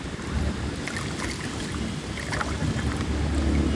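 Water sloshing in a plastic tub as hands work in it, rinsing a small potted water lily, with a few light splashes.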